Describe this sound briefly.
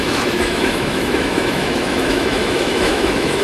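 Passenger coaches of a train hauled by a ChS4t electric locomotive rolling past, their wheels clattering over rail joints.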